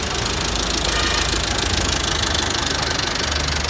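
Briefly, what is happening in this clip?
Kubota M7000DT tractor's diesel engine running, a steady low rumble as the tractor is driven slowly, with a few short higher sounds over it.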